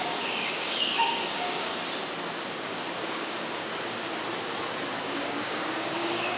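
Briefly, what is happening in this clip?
Keihan Railway seven-car electric train pulling out of the station and accelerating past, with running noise of wheels on rail.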